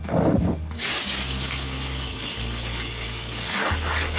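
Pressure washer spraying a jet of water onto a washing machine's plastic outer tub: a loud hiss of spray over a steady low hum. The spray drops off briefly at the start and comes back on about a second in.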